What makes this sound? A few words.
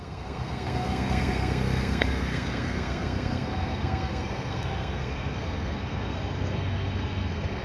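vehicle engine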